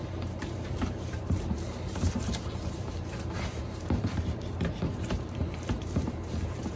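Gloved hands rubbing and patting mustard over raw pork ribs on a metal sheet pan, giving soft, irregular slaps and squelches over a low steady hum.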